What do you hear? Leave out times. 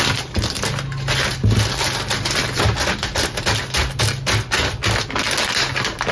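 Knife chopping quickly on a cutting board.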